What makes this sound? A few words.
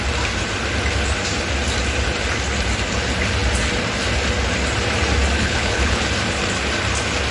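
background noise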